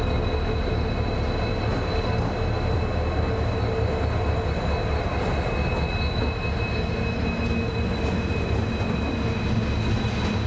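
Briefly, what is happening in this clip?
Passenger train of LHB coaches rolling along the platform: a steady rumble of wheels on rails.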